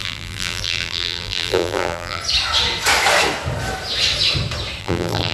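A brush scrubbing a kitchen countertop in short, irregular strokes.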